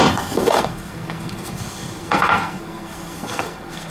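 Plastic food storage container knocked and clattered on a wooden cutting board as it is set down and its clip-on lid is taken off: a few sharp knocks at the start, one more just before a second in and another a little over two seconds in.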